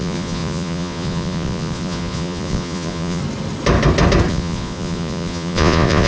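Browned beef slices sizzling steadily in a skillet over lowered heat, while tomato paste is worked in. A utensil scrapes and clatters against the pan in a short burst about three and a half seconds in and again in a quicker run of strokes near the end.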